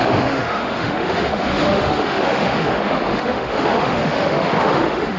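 Steady sloshing and splashing of water churned by many people wading waist-deep through a pond.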